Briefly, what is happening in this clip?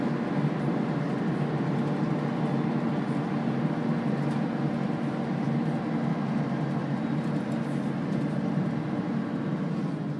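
Volvo B10BLE bus's rear-mounted six-cylinder diesel engine running under way, heard from inside the passenger saloon.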